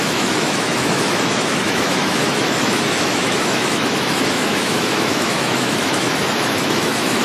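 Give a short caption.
Waterfall: water pouring down in a steady, unbroken rush that never changes.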